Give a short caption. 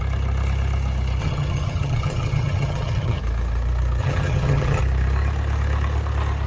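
Massey Ferguson farm tractor's engine running steadily under load as the tractor pushes soil with its front dozer blade.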